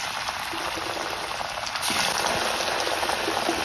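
Breaded nuggets deep-frying in hot oil in a kadai: a steady crackling sizzle, a little louder from about one and a half seconds in.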